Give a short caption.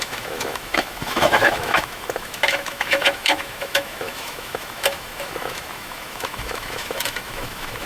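Scattered clicks, knocks and scrapes as a car radio head unit's metal case and its plastic connectors are handled and slid into the dashboard slot, with brief rustling of cables.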